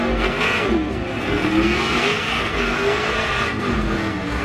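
Pickup truck's engine revving up and down several times during a burnout, its rear tyres spinning and smoking on the drag strip.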